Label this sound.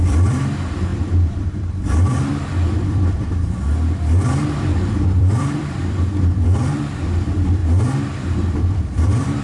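car engine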